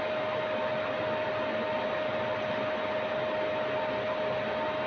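Steady whirring hiss of a running fan, with a constant mid-pitched hum tone through it.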